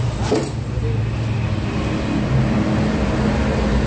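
A steady low mechanical rumble, with one sharp click about half a second in.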